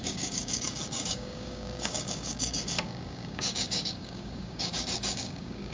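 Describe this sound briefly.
SG90 micro servos of a pan/tilt gimbal driving in short bursts as the joystick moves them.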